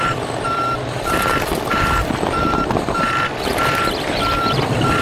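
Vehicle reversing alarm beeping at one steady pitch, about three beeps every two seconds, over a low engine rumble; the beeps stop shortly before the end.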